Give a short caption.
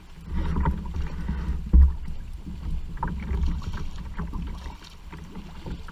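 Wind buffeting the microphone and choppy water slapping against a canoe's hull while a largemouth bass is played on a spinning rod.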